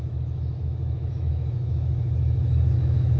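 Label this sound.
diesel locomotive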